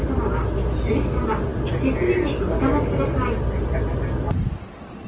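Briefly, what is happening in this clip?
Low, steady rumble of an electric light-rail tram running, heard from inside.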